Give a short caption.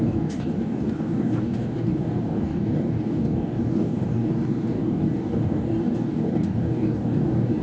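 Steady cabin rumble of an Airbus A380 in flight: airflow and engine noise heard from a passenger seat.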